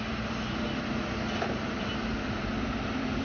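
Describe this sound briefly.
Diesel engines of a LiuGong crawler excavator and a JCB backhoe loader working: a steady engine note that shifts as the machines load.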